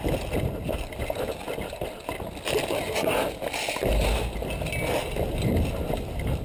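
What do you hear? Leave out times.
Hurried footsteps on snow, gravel and concrete rubble, picked up by a helmet-mounted camera.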